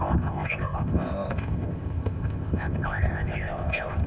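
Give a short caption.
Talking voices over the steady low rumble of engine and road noise inside a moving car's cabin.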